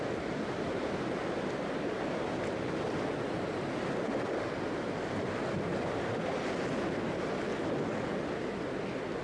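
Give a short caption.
Small Black Sea waves breaking and washing up the sand at the shoreline: a steady surf wash that swells a little as each wave runs in.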